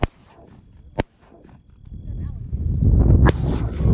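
Shotguns firing at a flock of teal: two sharp shots about a second apart near the start, and a third near the end. A low rumbling noise builds up from about halfway through.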